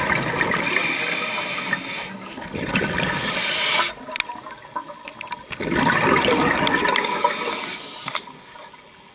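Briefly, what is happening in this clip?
Scuba diver breathing through a regulator underwater.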